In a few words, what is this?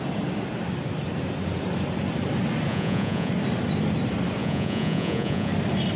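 road traffic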